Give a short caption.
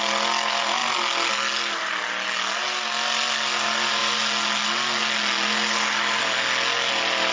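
Mud truck engine running hard at high revs, its pitch wavering and sagging.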